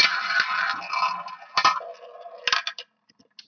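Ball of a small tabletop roulette wheel rolling around the spinning bowl with a continuous rattle, knocking sharply a few times as it clatters over the pocket dividers, then coming to rest a little after two and a half seconds in.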